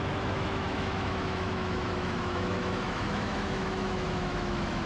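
MAN TGS timber truck's diesel engine running steadily as it pulls the empty log trailer through mud, the engine note drifting slowly down in pitch.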